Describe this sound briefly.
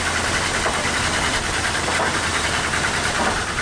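A 1977 Dodge D150 Adventurer's engine idling steadily.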